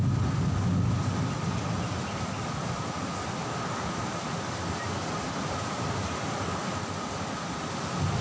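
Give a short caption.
Heavy, steady rain with low rolling thunder swelling up several times.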